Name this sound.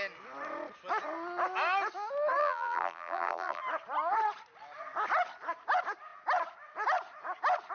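dog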